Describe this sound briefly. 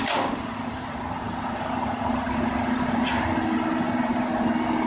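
Komatsu PC200 excavator's diesel engine running with a steady hum as the machine digs.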